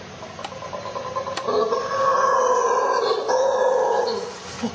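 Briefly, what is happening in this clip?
Howler monkey howling.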